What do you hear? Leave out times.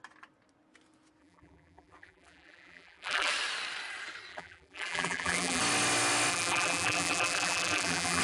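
Bosch GBH 4-32 DFR rotary hammer drilling into a concrete block.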